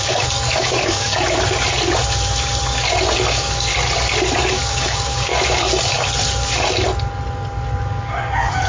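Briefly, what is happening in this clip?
Tap water running into a stainless-steel pot of rice while the grains are swished and rubbed by hand.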